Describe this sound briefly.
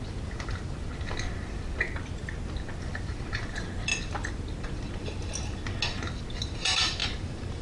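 A metal fork clicking and scraping on a plate in short scattered ticks while food is picked up and eaten.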